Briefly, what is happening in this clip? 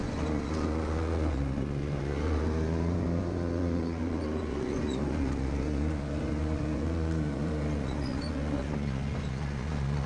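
Side-by-side UTV engine running loud, its pitch rising and falling again and again as the throttle is worked along a dirt trail, heard from on board the open cab.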